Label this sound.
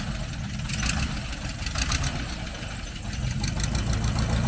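airboat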